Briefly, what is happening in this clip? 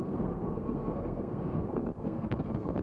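Wind rushing over an action camera's microphone on a road bike moving at about 26 mph, a steady rumbling rush with scattered sharp clicks and knocks.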